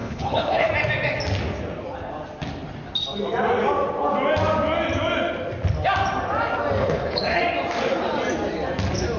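Players' voices calling and shouting in a large, echoing sports hall, with several sharp thuds of a Faustball being struck by fists and arms and bouncing on the hall floor.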